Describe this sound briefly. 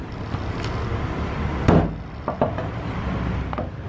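A meat cleaver chopping down on a thick wooden chopping block.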